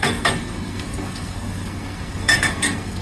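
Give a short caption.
Excavator-mounted Atlas Copco hydraulic hammer pounding the concrete of an old bridge, over the steady running of the excavator's diesel engine.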